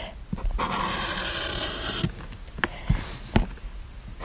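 Black marker pen drawing on a paper card: scratchy strokes with short pauses between them, and a few light taps.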